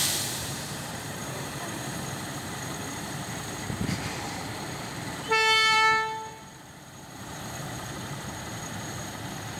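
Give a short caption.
Thai diesel railcar train running at a platform with a steady rumble.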